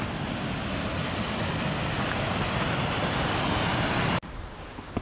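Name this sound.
waterfall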